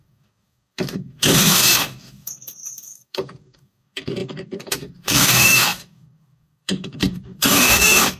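Power drill with a 7 mm nut-driver bit backing out the screws that hold the washer's motor stator, running in three short bursts of about a second each, its whine dropping as each one stops, with quieter rattling between bursts.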